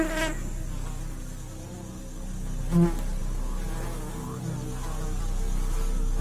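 Flies buzzing steadily around a kangaroo, with one short louder buzz passing close about three seconds in.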